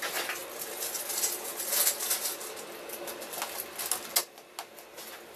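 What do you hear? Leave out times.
Irregular clicks, clatter and rustling of small plastic toys and packaging being handled and sorted.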